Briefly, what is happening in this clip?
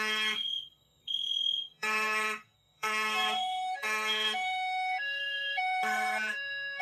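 Several fire alarm notification appliances sounding together in overlapping pulsed patterns: a Simplex mechanical horn on code 3 (temporal) and an EST Genesis horn, among others, with the system in alarm from a key-switch test activation.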